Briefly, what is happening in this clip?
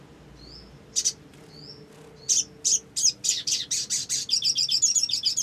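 Olive-backed sunbird singing.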